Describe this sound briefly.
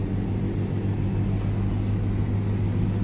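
Scania K360iB coach's diesel engine idling, a steady low drone that holds even throughout.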